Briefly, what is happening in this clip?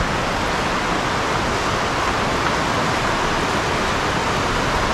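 Steady rushing of river water, an even hiss with no break.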